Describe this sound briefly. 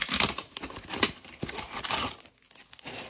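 Cardboard hanger boxes of baseball cards being torn open, and the wrapped card packs inside crinkling as they are pulled out and handled.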